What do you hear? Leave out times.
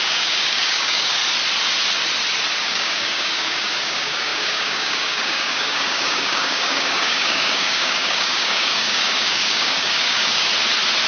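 HO scale model freight trains rolling along the track.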